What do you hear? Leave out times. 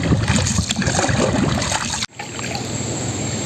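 Wooden paddle stroking through river water beside a wooden boat, irregular splashing and gurgling.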